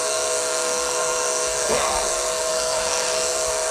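Electric pet grooming clippers running with a steady buzz as the blade works through matted fur between a dog's paw pads.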